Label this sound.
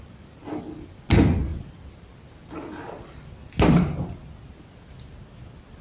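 pliers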